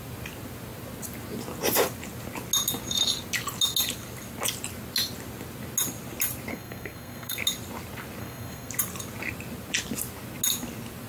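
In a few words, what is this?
eating noodles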